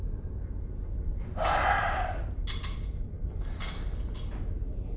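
A person breathing heavily: one long, gasping breath about one and a half seconds in, then three shorter breaths, over a steady low background hum.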